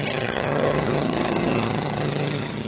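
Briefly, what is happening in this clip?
A small engine running steadily.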